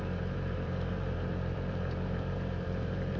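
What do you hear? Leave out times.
Honda Ruckus scooter's 49cc single-cylinder four-stroke engine running steadily as it is ridden slowly over a rutted dirt track.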